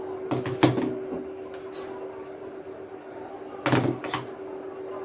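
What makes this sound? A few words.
drill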